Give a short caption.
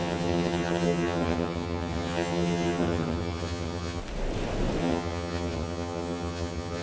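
Churning, foaming sea water washing and surging in repeated swells.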